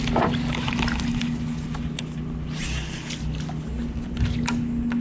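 Baitcasting reel cranked steadily with a low whir, with a few light clicks, as a soft plastic frog lure is retrieved.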